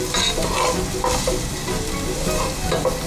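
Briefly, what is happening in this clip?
Chopped onion sizzling gently in olive oil in a pot while a utensil stirs it, with repeated short scrapes and clicks against the pot. The onion is sweating over medium-low heat until it turns translucent.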